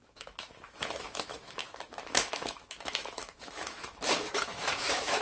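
Scissors cutting along the edge of a mailing bag, with the bag crinkling and crackling as it is held and cut. The sound is irregular, quiet at first and busier over the last second and a half.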